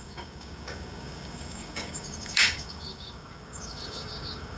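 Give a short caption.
A glass serving plate and a metal spoon clinking on a countertop.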